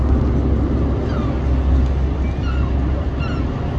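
Steady low rumble of outdoor traffic and wind noise, with many short, high, falling bird chirps scattered over it.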